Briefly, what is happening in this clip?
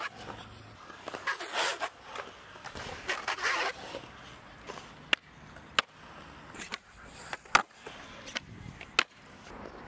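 Skateboard on a concrete skatepark.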